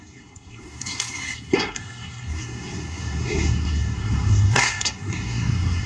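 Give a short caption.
Steel axe chopping into an upright wooden log to split it: separate sharp blows.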